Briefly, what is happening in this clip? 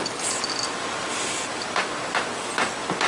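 A pug puppy's claws clicking on a hard wood floor as it scampers about.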